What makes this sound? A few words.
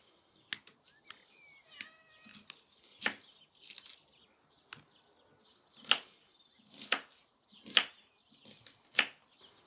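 knife chopping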